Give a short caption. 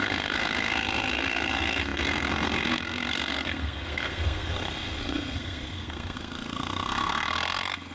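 Motocross bike engine heard from on board, running hard at high revs.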